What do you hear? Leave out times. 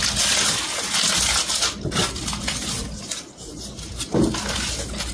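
Tissue paper crinkling and rustling in stretches as it is folded by hand around a small item, with three sharp taps.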